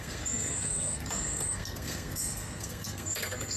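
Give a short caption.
Common marmosets calling: scattered short, high-pitched chirps.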